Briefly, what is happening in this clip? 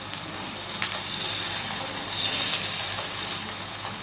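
Thin flour pancake batter sizzling in a hot oiled frying pan while the back of a spoon spreads it out. The sizzle swells and fades a few times, with a few light clicks.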